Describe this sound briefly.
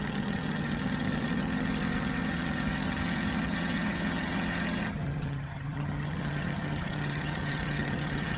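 Motorcycle engine pulling away and accelerating through the gears: its pitch climbs in each gear and drops sharply at four gear changes.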